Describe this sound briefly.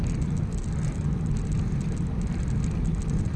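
Steady low rumble of wind and road noise on a bicycle-mounted camera's microphone while riding along a wet lane.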